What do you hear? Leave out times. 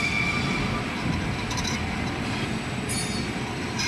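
Large engine lathe running, its boring bar cutting an oil groove inside a spinning bushing.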